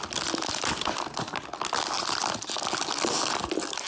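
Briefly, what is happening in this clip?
Plastic toy packaging crinkling and crackling in the hands as it is pulled open, a dense run of quick crackles.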